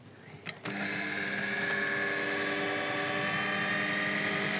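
KitchenAid food processor motor starting about a second in and then running at a steady, even pitch, mixing almond meal into a wet orange cake batter.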